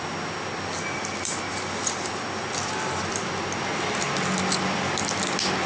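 Handling noise from a steel watch being turned over in gloved fingers: the metal bracelet links click and the gloves rub over a steady hiss. A sharp click comes about a second in, and a run of clicks near the end as the watch is flipped to its dial.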